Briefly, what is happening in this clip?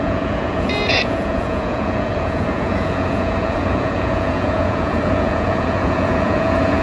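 Shaoshan SS8 electric locomotive running light over the station trackwork, its running noise and a steady whine growing steadily louder as it approaches.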